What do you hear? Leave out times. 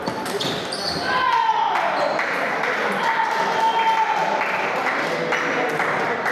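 Table tennis rally.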